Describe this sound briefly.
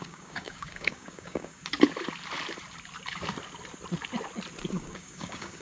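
Shallow creek water sloshing and splashing as someone wades, with scattered clicks and knocks of stones, over a steady high hiss.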